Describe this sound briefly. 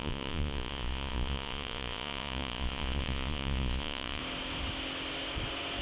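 A 1996 VW GTI VR6's 2.8-litre narrow-angle V6 pulling at track speed, heard from inside the cabin over wind and road rumble.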